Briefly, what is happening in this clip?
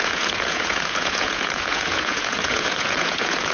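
Steady rain falling, with a dense spatter of drops striking the fabric of an umbrella close overhead. It holds an even level throughout.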